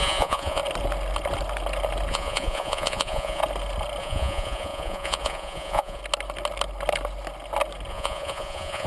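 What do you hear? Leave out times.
Mountain bike ride heard from a bike-mounted camera: wind rumbling on the microphone and tyres rolling steadily on a paved road.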